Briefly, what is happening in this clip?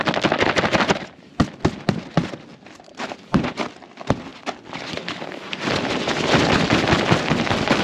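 The zipper of a Snowline Saturn 2-room DX tent being drawn along the tent fabric, a dense rapid ratcheting.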